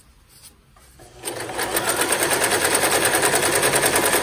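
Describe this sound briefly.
Electric domestic sewing machine stitching a French seam in cotton fabric.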